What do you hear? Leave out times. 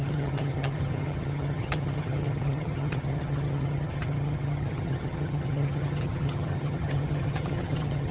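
Tractor-trailer's diesel engine running steadily, heard from inside the cab while driving on a gravel road, with scattered clicks and rattles.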